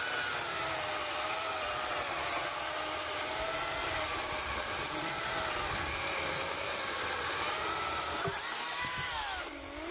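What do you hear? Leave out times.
Parkside PKSA 40-Li A1 40 V cordless electric chainsaw cutting through an oak log: a motor whine that wavers in pitch as the chain bites into the wood.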